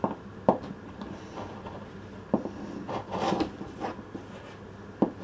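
Rotary cutter trimming cotton fabric and batting on a cutting mat: a handful of short, sharp clicks and brief scraping cuts, with fabric rustling as it is handled, the longest stretch of scraping about two and a half to three and a half seconds in.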